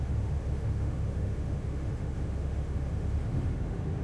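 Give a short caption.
Inside a moving 2007 MCI D4500CL diesel coach bus: the steady low rumble of the engine and drivetrain.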